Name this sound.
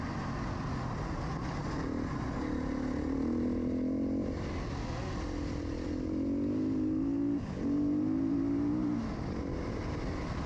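dirt bike engine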